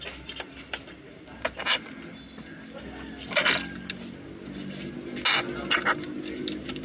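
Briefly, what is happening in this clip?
Greater coucal pecking and tearing at a millipede on a wooden board among empty snail shells.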